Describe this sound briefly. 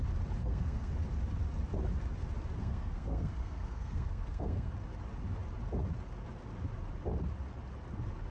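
Heavy rain drumming on a car, over the low rumble of tyres and engine heard from inside the cabin.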